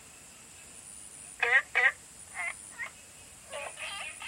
青蛙ㄚ婆ㄟ家, 桃米里, Taiwan - Frogs chirping
Frogs chirping, Small ecological pool
Zoom H2n MS+XY
Puli Township, 桃米巷11-3號, September 2015